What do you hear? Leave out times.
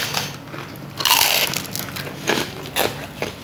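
Close-up eating sounds: a run of loud crunchy bites into crisp kerupuk crackers, several separate crunches, with chewing and light clicks between them.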